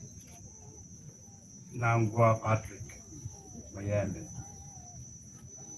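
Steady high-pitched insect trill, with a few short bursts of a man's voice through a microphone about two and four seconds in.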